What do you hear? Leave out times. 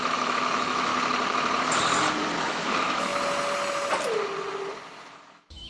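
The small electric motor of a homemade mini tractor whines steadily, its pitch wavering, while the tractor's trolley tips its load.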